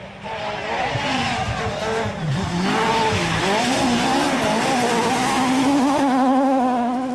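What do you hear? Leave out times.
Kit-Car and S1600 class rally car engines at full throttle on stage runs, pitch climbing and dropping back at each gear change.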